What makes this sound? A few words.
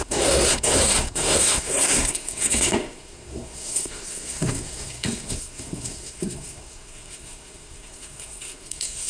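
kitchen knife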